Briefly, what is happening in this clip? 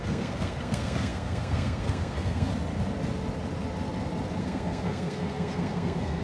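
EMD MP15AC diesel switcher locomotive blowing its multi-note air horn for a grade crossing.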